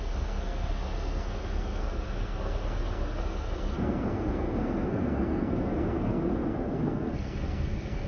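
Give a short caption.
Steady cabin noise inside a Boeing 787-9 Dreamliner airliner: the jet engines and rushing air heard from a passenger seat.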